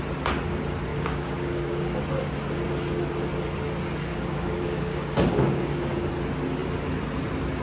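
Steady low machine hum, with a sharp click under half a second in and a louder slap about five seconds in as a piece of dough is handled on the worktable.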